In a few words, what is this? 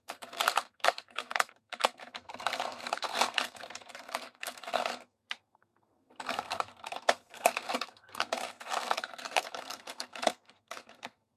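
makeup containers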